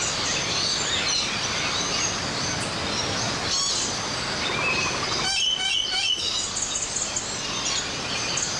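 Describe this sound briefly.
A mixed chorus of birds chirping and calling over a background hiss.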